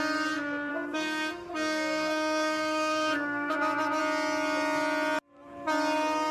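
Several boat air horns sounding together in long, steady blasts at two or three different pitches that overlap and change as horns join and drop out. All of them cut off about five and a half seconds in, then sound again for about a second near the end.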